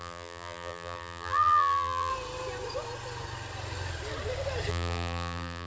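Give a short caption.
Small two-wheeler engines, a motor scooter and a motorcycle, running at low speed with a steady low rumble.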